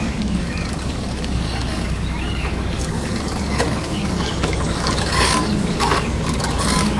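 Bicycle freewheel hubs ticking as several riders coast past, over a light background hiss. Twice in the second half there is a louder rush of hiss.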